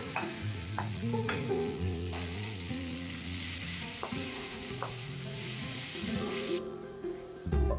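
Diced zucchini sizzling as it is stir-fried in a frying pan, with a wooden spatula clicking and scraping against the pan now and then. The sizzling stops about six seconds in.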